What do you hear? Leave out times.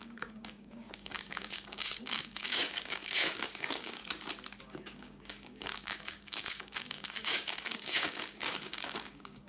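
Foil trading-card pack wrappers being torn open and crinkled by hand: an irregular crackling that comes in spurts with short lulls.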